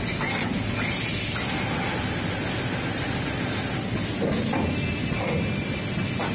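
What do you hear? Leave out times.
Four-head corner crimping machine for aluminium window frames at work: motor whines that switch on and off, scattered knocks and clanks of the heads, and several loud hisses of air.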